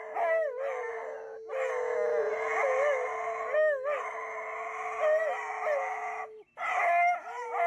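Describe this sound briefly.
A man and two beagles howling together in a long, loud chorus.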